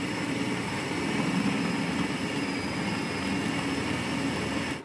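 Electric food chopper running steadily with a high whine as its blade grinds raw mutton mince with onion, tomato and green chillies into a paste. The motor cuts off suddenly near the end.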